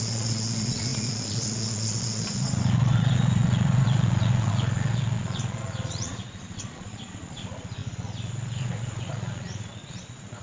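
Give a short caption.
Outdoor insect chorus: steady high-pitched trilling.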